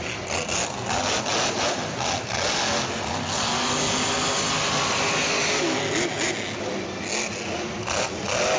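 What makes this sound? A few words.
monster truck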